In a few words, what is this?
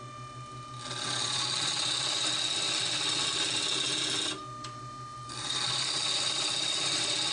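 wood lathe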